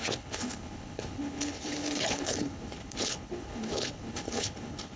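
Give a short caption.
Rubber galoshes treading on and crushing apple pieces against a concrete ledge.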